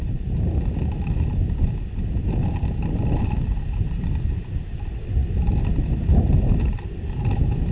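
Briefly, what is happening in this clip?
Wind buffeting the nest camera's microphone.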